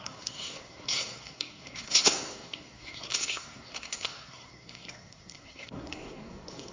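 Close-up eating sounds: a man slurping forkfuls of spicy instant noodles and chewing, with several loud, hissing slurps in the first few seconds, the loudest about two seconds in. The last part is quieter, steady chewing.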